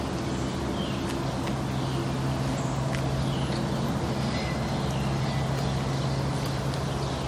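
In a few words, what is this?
hum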